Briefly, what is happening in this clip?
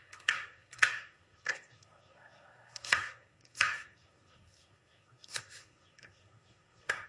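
Kitchen knife cutting shallots and garlic cloves on a wooden chopping board: about a dozen short, sharp taps of the blade on the board at an uneven pace.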